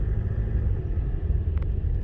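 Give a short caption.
Steady low rumble heard inside a moving car: engine and tyres on a wet road.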